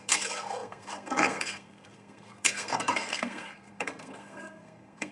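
Steel spatula scraping and knocking against a metal kadai as wet cabbage, potato and chickpeas are stirred, in about half a dozen short strokes with brief pauses between.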